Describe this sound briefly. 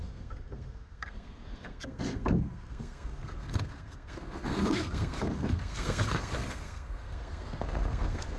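Canoe and paddle on the water: paddle strokes swishing and splashing, with a few knocks against the hull, over wind rumbling on the microphone.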